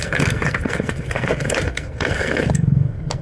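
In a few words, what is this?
cat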